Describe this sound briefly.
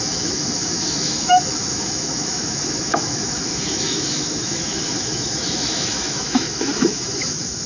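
Steady high insect drone.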